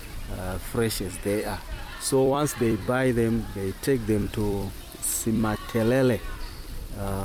Sebungwe Primary School, Binga, Zimbabwe - People in this area depend on fish...
Mr Munenge, the headmaster of Sebungwe River Mouth Primary School describes the area of Simatelele Ward where the school is located and some of the local characteristics and challenges.